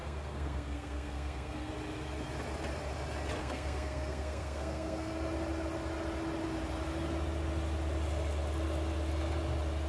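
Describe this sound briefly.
Heavy diesel engine of construction machinery running steadily with a deep drone and a held, slightly wavering whine over it.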